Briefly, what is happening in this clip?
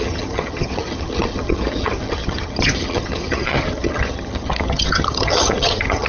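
Close-miked chewing of a hand-fed mouthful of fried tilapia and rice, with wet mouth sounds and many crisp crunches.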